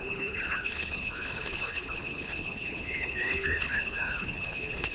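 Wild birds calling: repeated short chirps in quick little phrases over lower short calls, with a steady high thin whine running under them.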